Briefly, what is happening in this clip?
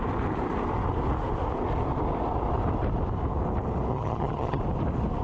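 Steady rush of wind over the microphone with the rumble of wheels rolling on asphalt at downhill speed.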